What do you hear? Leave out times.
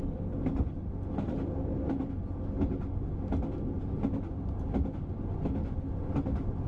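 Diesel passenger train heard from inside the carriage: steady engine and running hum with rapid clicks from the wheels on the rails.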